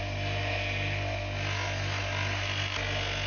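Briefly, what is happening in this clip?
Bench grinder with a buffing wheel running with a steady motor hum, the steel pipe wrench parts pressed against the spinning wheel so a hiss of metal on the wheel swells and fades.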